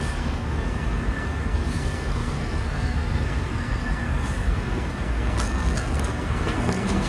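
Steady background rumble with a faint, high, steady whine running through it.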